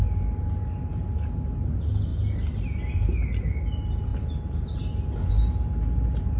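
Birds chirping and singing, their quick high chirps coming thicker in the second half, over a steady low rumble. A steady tone comes in near the end.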